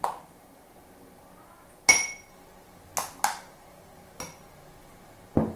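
Kitchenware clinking against a tall glass tumbler as mango shake is poured in from a mixer jar: about seven irregular sharp clinks and taps, the loudest about one and a half seconds in with a short glassy ring, and a duller knock near the end.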